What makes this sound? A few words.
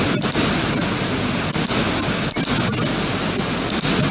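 computer mouse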